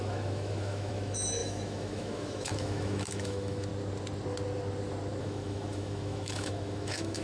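Supermarket aisle ambience with a steady low hum, and several short sharp clicks and crinkles as plastic-packed goods are handled on a wire shelf.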